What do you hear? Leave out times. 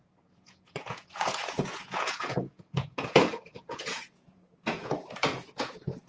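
Hockey card packs being torn open and handled.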